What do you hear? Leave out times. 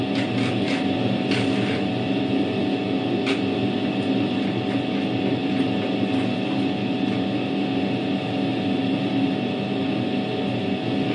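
Światowit M4 impeller washing machine running a wash: a steady hum from its EDA SED-110-4 single-phase motor and impeller drive, with soapy water and laundry churning in the tub. Short irregular ticks come through the hum.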